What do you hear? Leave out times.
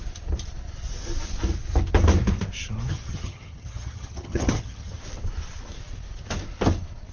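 Irregular clatter and knocks of ratchet tie-down straps and their metal hooks and buckles being handled inside a van's cargo area, with thumps of movement against the boxes and van body.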